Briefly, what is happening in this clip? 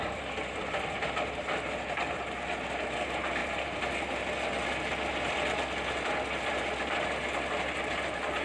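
Truck-mounted rotary borewell drilling rig running, drilling into sandy ground: a steady mechanical din from its engine and turning drill head, with frequent irregular knocks and clatter.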